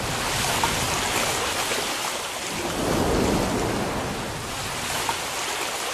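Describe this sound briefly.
Recorded ocean surf.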